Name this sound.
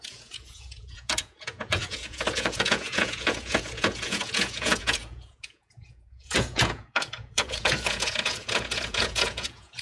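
screwdriver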